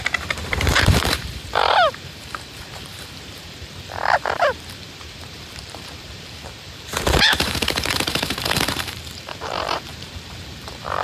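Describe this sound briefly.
Red-breasted parakeets squawking: a quick rattling chatter, harsh screeches and short calls that drop in pitch, scattered and broken by gaps.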